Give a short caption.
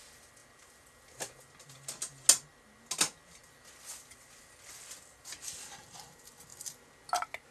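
Irregular taps and knocks as sliced green bell pepper pieces are pushed and picked up by hand on a wooden cutting board.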